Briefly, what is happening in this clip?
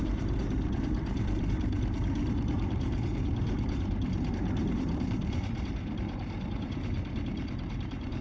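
Anchor windlass paying out chain over a sailboat's bow roller, running steadily over a constant low rumble.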